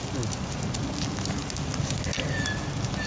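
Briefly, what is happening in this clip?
Slotted metal spatula stirring thick chili in a cast iron Dutch oven, with a few sharp clicks as it knocks the pot.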